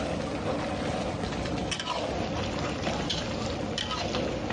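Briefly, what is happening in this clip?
A long paddle stirs thick curry in a large metal karai over a steady loud rumble.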